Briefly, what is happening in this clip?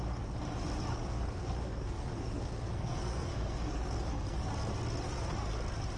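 Willys CJ-2A Jeep's four-cylinder flathead engine running under load as the Jeep climbs a rocky dirt hill on knobby ATV tires. After a faint wavering tone.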